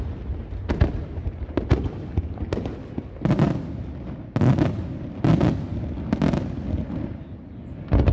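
Aerial firework shells bursting in a steady series of bangs, about one a second; from the middle on the booms are longer and fuller, with a strong bang near the end.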